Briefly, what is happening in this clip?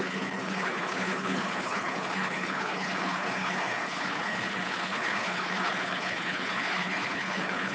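Kubota L4400 tractor's four-cylinder diesel engine running at a steady pitch under heavy load while dragging a large tree, the weight enough to lift the front wheels off the ground.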